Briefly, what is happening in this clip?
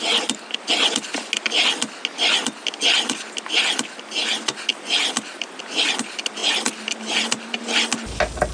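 A scoring tool drawn along the grooves of a Scor-Pal scoring board, scoring lines into paper. A couple of single sharp clicks come first.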